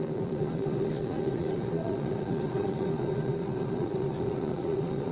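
Cabin noise of an Airbus A321 in flight, heard inside the cabin at a window seat over the wing: a steady roar of engines and rushing air with a constant droning hum.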